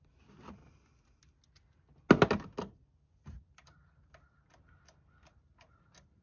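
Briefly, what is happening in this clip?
Ratchet wrench clicking in short runs as the hold-down bolt of a new intake cam position sensor is run in and snugged.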